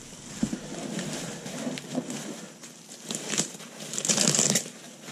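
Bubble wrap rustling and crinkling as it is pulled open and handled, with scattered small clicks and a louder burst of crinkling about four and a half seconds in.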